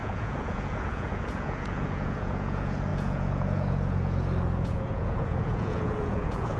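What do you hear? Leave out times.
Road traffic on a bridge.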